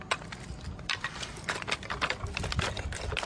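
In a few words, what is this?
sticks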